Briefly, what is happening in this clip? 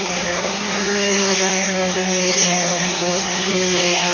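48cc racing scooter engines running at high revs.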